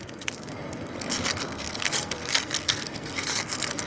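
Foil-wrapped trading-card pack being torn open and crinkled by hand: a run of sharp, papery crinkles and rustles that grow busier about a second in.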